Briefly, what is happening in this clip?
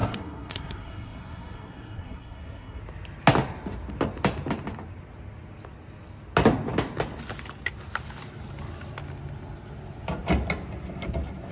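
Goodman heat pump running with a steady low hum, with its low-pressure switch wire just reconnected so it can start. Short knocks and clicks of handling come and go over it.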